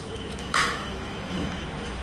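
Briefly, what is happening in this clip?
Plastic back cover of a Samsung Galaxy J3 Pro snapping loose from its clips as it is prised off: a sharp click.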